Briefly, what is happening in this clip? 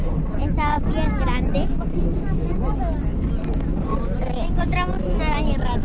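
Steady low rumble of a moving bus's engine and road noise heard from inside the cabin.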